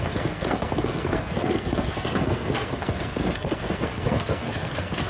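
Hailstones pelting down onto a paved road, a dense, continuous clatter of countless small impacts.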